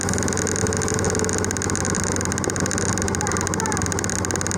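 A passenger train car in motion, heard from inside the coach: a steady low hum with a high hiss and a fast, even rattle.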